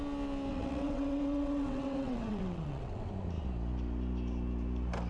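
2012 Yamaha R6's inline-four engine held at high revs, then the revs fall away over a second or so as the bike slows, settling into a steady idle about halfway through. A single sharp click near the end.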